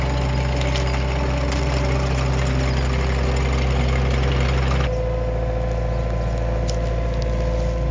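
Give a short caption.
Takeuchi TL130 compact track loader's diesel engine running steadily while it travels carrying a load of lumber on its forks.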